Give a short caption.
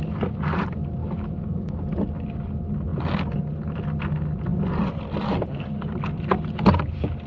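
Scattered clicks and knocks of fishing gear being handled against a plastic fishing kayak's hull, over a steady low hum.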